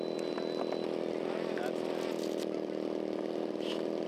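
A small engine running steadily, a continuous drone, with a short high beep just after the start and a few light clicks.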